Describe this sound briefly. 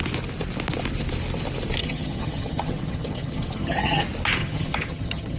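Bannur sheep bleating a few times.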